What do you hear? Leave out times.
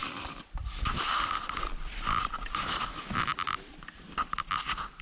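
Footsteps and rustling handling noise from a handheld camera as the person filming walks.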